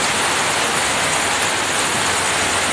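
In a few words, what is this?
hiss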